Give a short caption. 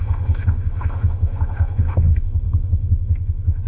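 Underwater ambience: a steady low rumble of moving water with many small clicks and crackles over it.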